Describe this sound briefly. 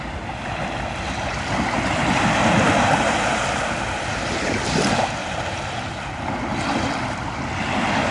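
Small waves of a calm Mediterranean sea lapping and washing up onto a sand-and-pebble beach.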